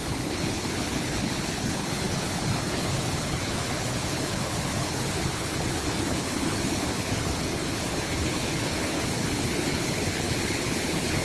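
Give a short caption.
Rushing whitewater of a mountain river and its rocky cascade: a steady, unbroken roar of water.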